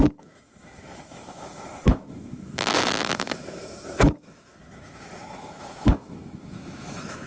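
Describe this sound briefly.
A rack of Raccoon Fireworks extra large 5-inch canister shells firing in sequence.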